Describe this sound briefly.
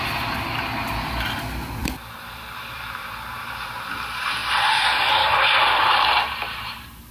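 Car driving sound as a police car travels, a steady rushing noise in two stretches.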